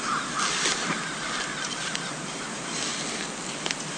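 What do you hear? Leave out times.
Soft scraping and knocks of a hand digger working a soil plug, under faint bird calls.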